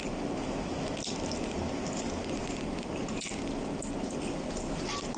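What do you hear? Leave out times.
A plastic spoon clicking and scraping against a plastic food tub as rice and chicken adobo are eaten, with soft chewing, over a steady low room hum.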